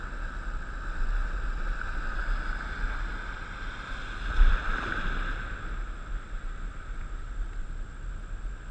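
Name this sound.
waves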